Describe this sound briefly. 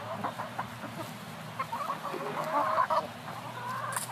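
Hens clucking while they peck at corn cobs.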